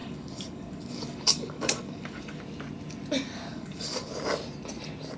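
Eating noises from cup noodles being eaten with forks: a few short slurps and chewing sounds, the clearest two about a second and a half and one and a half seconds in. A steady low hum runs underneath.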